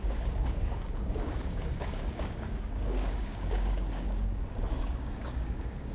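Wind rumbling on the microphone over water lapping against a small boat's hull, with scattered faint clicks.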